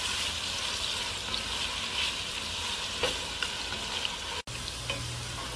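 Sliced onions frying in hot oil in a pan, a steady sizzle as they are stirred with a spatula on their way to browning, with a few light clicks. Near the end a brief cut, after which a low steady hum runs under the sizzle.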